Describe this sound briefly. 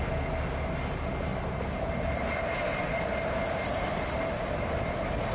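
Freight cars rolling slowly past on the rails: a steady rumble of wheels.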